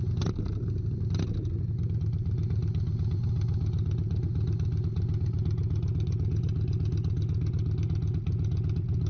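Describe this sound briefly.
Yamaha Road Star Warrior 1700's V-twin idling steadily through a Pacific Coast Star 2-into-1 Roadster exhaust with a Vortex race baffle.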